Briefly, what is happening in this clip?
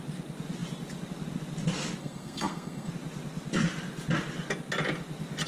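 Hand ratchet clicking and metal tools clinking while a lower ball joint nut is tightened, in irregular bursts of sharp clicks over a steady low hum.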